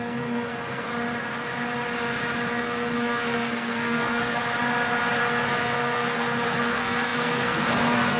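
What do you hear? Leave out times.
Claas Jaguar 970 self-propelled forage harvester chopping maize and blowing it into a trailer driven alongside: a loud, steady mechanical drone with a held whine.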